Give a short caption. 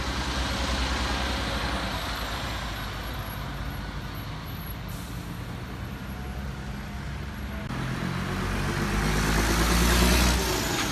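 Road traffic driving past at close range.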